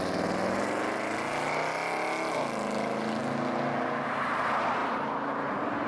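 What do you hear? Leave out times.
1970 Chevrolet Chevelle SS's V8 accelerating away.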